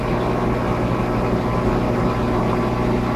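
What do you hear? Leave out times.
Steady electric hum of a Red Sea Max 250 reef aquarium's running equipment, its pumps and fans, holding several constant tones over a soft rushing noise.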